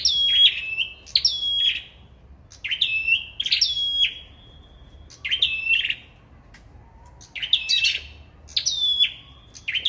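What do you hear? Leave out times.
Caged small songbirds of the kind kept in Vietnam as 'sâu đầu đỏ' (red-headed birds) calling in a singing contest: high, sharp chirps that sweep downward, repeated in quick runs with brief pauses.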